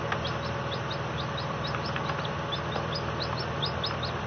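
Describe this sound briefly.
Baby chicks peeping.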